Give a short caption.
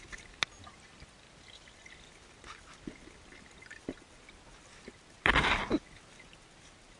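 Underwater sound from a freediver's camera underwater.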